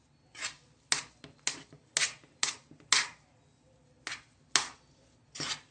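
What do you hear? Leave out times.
A metal fork clinking against the inside of a metal cooking pot while mashed potatoes and butter are stirred together.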